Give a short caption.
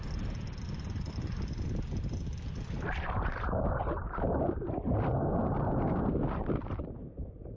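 Wind and sea noise on an action camera aboard an offshore fishing boat.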